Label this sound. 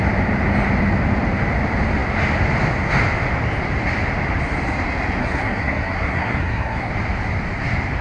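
freight train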